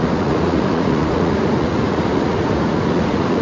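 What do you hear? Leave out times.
Steady rush of a mountain river running high over rocks and a small drop into a plunge pool.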